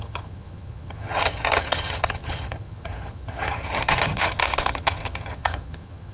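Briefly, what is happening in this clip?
Crunchy moulding sand being pressed and sliced with a metal utensil.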